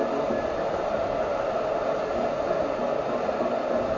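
Steady roar of large whitewater rapids, a continuous rushing hiss without breaks.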